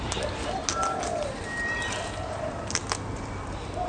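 Sulphur-crested cockatoo eating seed from an open palm, its beak picking and cracking the seeds in scattered sharp clicks.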